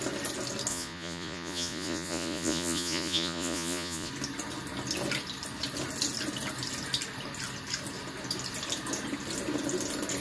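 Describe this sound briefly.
Kitchen tap running in a thin, steady stream, splashing off cupped hands and a bathing budgie into a stainless steel sink, with many small splatters.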